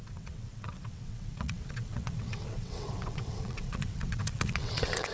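Keys being tapped on a handheld calculator: a quick, irregular run of small clicks, over a steady low hum.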